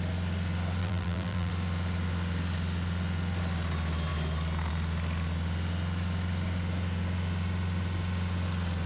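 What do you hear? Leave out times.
Rayco RG50 stump grinder's engine running steadily with a loud low hum, its pitch shifting slightly a few times as it works.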